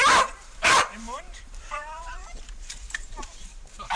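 A dog barking twice, loud and close, within the first second.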